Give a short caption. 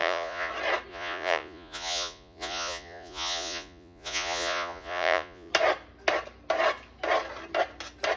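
Spoon scraping and stirring a thick maja blanca mixture in a cooking pot, in repeated irregular strokes with short pauses now and then.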